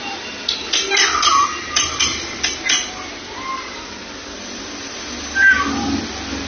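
Domestic cats giving a few short, faint meows, one a little louder near the end. About half a second in comes a quick run of about eight sharp clicks, louder than the meows.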